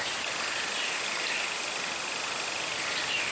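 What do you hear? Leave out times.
A steady, high-pitched insect chorus drones without a break, with faint short chirps now and then.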